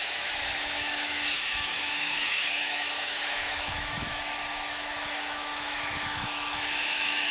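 Electric heat gun running steadily, blowing hot air onto a freshly painted motorcycle fuel tank: a constant whir with a steady hum under it, its hiss brightening and dulling a little as the gun is swept across the tank.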